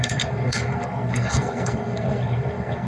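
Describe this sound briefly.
Matchbox Superfast horse trailer toy being picked up and turned over in the hand: a run of light clicks and taps.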